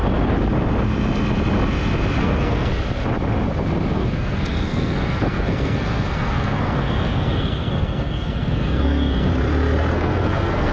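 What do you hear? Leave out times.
Yamaha R15 motorcycle's single-cylinder engine running as the bike is ridden through traffic, its pitch rising and falling with the throttle, under steady wind noise on the microphone.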